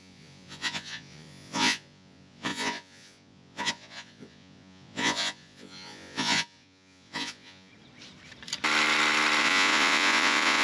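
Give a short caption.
A steel shovel blade jabbing and scraping into dirt and broken concrete, about a dozen sharp strikes at uneven intervals.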